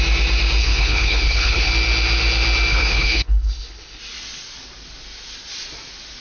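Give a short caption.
A 6-inch long-throw random orbit (DA) polisher with a foam pad running on a sealed concrete countertop.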